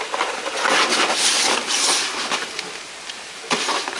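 Cardboard phone-box packaging being handled: a knock about a second in, then a second or so of rustling that fades, and a brief scrape near the end.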